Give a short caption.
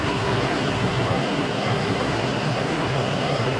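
Heavy rain falling steadily, splashing on a wet concrete terrace floor, an even hiss that does not change.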